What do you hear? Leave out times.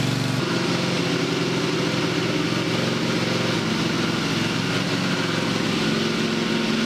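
WerkMaster Titan XT propane-engine concrete floor grinder running steadily while grinding concrete with metal diamond tooling, edging close to the wall.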